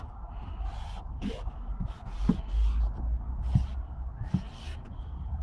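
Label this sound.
marker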